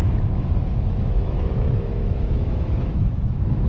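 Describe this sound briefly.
Car engine pulling away.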